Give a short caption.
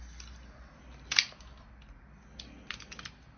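Hard plastic parts of a Tobot Admiral transforming robot toy clicking and knocking as they are handled and pegged together.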